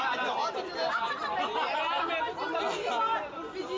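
Several voices talking over one another: chatter from the people around.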